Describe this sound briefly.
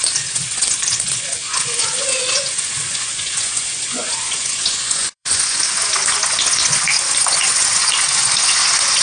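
Stuffed tinda frying in hot oil in a karahi: a steady sizzle with crackling spits as the gourds are added one at a time.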